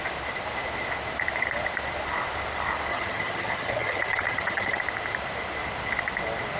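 Steller's jay's bill tapping and clicking on peanut shells and the dry wooden log, a few scattered taps and then a quick run of light clicks about halfway through.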